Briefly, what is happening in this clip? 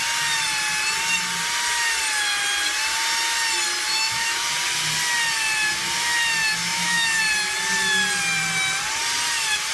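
Die grinder fitted with a 3/8-inch Saburrtooth flame bit, cutting letters into wood. It gives a steady high whine whose pitch keeps wavering and dipping as the bit bites in and eases off.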